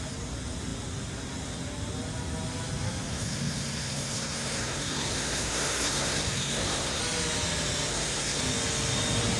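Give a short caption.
Holy Stone HS100 quadcopter's motors and propellers whining, growing steadily louder as the drone descends toward the microphone. The whine wavers in pitch as the throttle changes.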